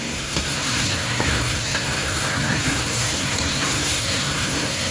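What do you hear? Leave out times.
Pork belly cubes sizzling in hot oil in a wok, with scattered short taps and clicks as pieces go in and a wooden spatula stirs them.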